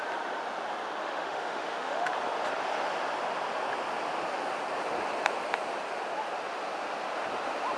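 Surf breaking steadily on a sandy beach, an even rushing wash, with two light clicks a little past halfway.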